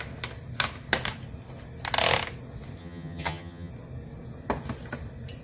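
Metal tongs clacking against a pot as blanching squid is turned in boiling water, five sharp clicks spread out, with a half-second rush of noise about two seconds in as the tentacles go in. A low, steady bubbling of the water lies underneath.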